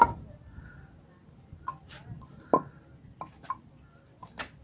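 Sharp wooden knocks of a baton striking the spine of a high-speed-steel knife, driving the blade into a log: batoning. Two loud strikes, just after the start and near the middle, with fainter taps between and after.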